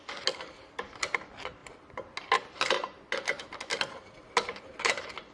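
A long metal rod worked around inside a corroded outboard gearcase, clicking and scraping against the metal parts inside in quick, irregular taps, with a few short scrapes.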